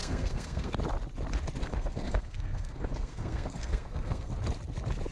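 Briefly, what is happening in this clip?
A dog running hard through grass and brush, recorded from a camera on its harness: rapid, irregular footfalls and scraping of brush against the harness, with wind buffeting the microphone.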